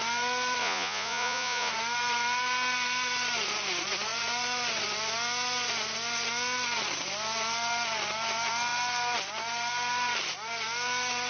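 Electric angle grinder rigged as a grass trimmer, its motor whining steadily and dipping in pitch about once a second as the cutting head bites into grass, then recovering speed.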